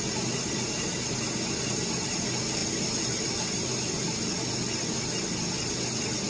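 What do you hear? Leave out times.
Colchester Chipmaster lathe running steadily, its tool turning a cast iron flywheel.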